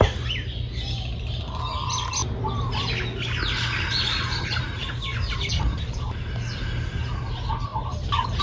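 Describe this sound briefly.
Small birds chirping on and off, with a few sharp clicks and knocks as needle-nose pliers work a metal hose clamp off the plastic air filter box's drain tube.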